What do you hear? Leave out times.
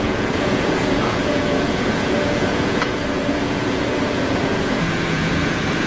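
Café background: indistinct voices over a steady mechanical hum, with a few light clicks.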